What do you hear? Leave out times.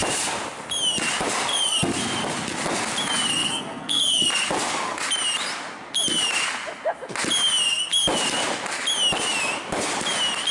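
Fireworks display: shells launching and bursting in dense, continuous crackling.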